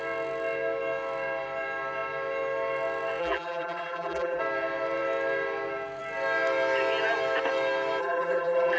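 Diesel freight locomotive air horn on a GE Dash 8-40C, blowing a loud, steady multi-note chord for the grade crossing. It breaks off briefly about six seconds in, then sounds again louder.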